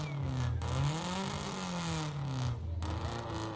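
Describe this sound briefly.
Rally car engine revved repeatedly.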